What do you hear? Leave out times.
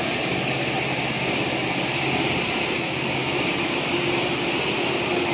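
Small single-cylinder petrol engine driving a mini coffee huller, running steadily at a constant speed with an even hiss.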